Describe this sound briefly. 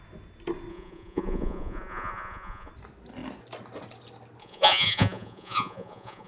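Crunchy spicy chips (Hot Cheetos) being bitten and chewed.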